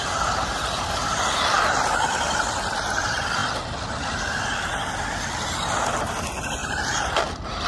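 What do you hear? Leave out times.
Two 1/16-scale 4WD electric RC cars (SG1603 and SG1604) driving on asphalt, their motors whining up and down with the throttle over a steady hiss of tyre and road noise.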